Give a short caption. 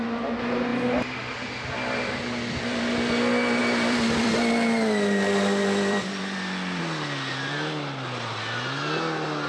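Hill-climb race car engines revving hard, the pitch climbing through each gear and dropping at every shift.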